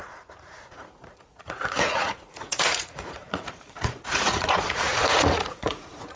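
A cardboard subscription box being opened by hand. After a quiet second or so come short scrapes and tears of cardboard, then the lid flaps folding back with a rustle of paper packing and a sharp knock near the end.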